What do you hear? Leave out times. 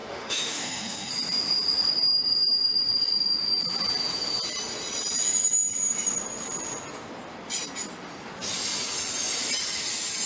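Union Pacific intermodal freight train rolling past with its wheels squealing: several high-pitched squeal tones that shift, fade and return over the steady rumble of the cars.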